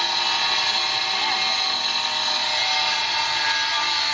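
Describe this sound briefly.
A power tool motor running steadily at constant speed, with a high whine over a dense noise.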